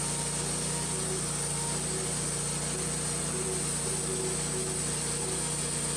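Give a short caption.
Wood-Mizer LT15 portable bandsaw mill running steadily, its engine driving the band blade through a cherry log.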